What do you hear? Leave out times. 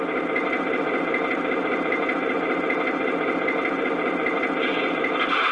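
The onboard sound system of a large-scale model B&O E8 diesel locomotive, playing a diesel engine running steadily through its small speaker.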